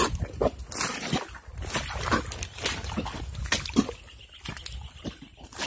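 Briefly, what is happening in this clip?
Footsteps squelching and sloshing through soft swamp mud at an uneven walking pace, with the walker's heavy, tired breathing.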